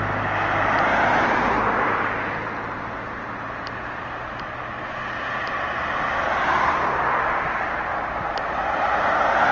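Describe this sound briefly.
City road traffic: cars, vans and trucks going by one after another, each passing as a swell of tyre and engine noise that rises and fades, over a low engine hum that lasts through the first two-thirds.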